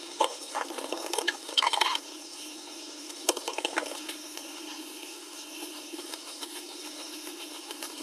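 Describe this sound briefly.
Hand-winding 1.8 mm enamelled copper wire onto a ribbed 76 mm plastic pipe coil former on a wooden bench: irregular scrapes, clicks and taps as the wire is pulled round and the pipe is handled and turned. A steady hum runs underneath.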